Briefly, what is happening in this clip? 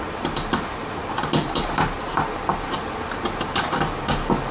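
Irregular sharp clicks and ticks, in quick runs with short pauses, from a small hand screwdriver driving screws through plastic prop-guard mounts into a DJI Phantom 3's plastic motor arm.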